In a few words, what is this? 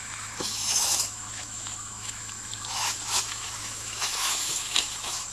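banana stalk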